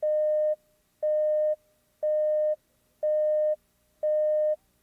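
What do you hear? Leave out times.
Countdown leader beeps on a broadcast videotape.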